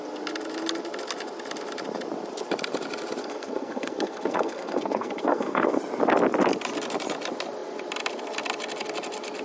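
Small hand ratchet clicking in quick runs while bolts are tightened, with a louder cluster of clicks and scrapes about halfway through.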